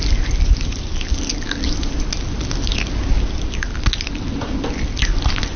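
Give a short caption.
Oiled hands rubbing and pressing in a slow face-massage motion, making soft, wet, slippery sounds with scattered small sticky clicks at irregular moments.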